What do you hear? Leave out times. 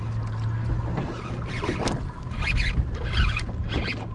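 Fishing boat's engine idling with a steady low hum.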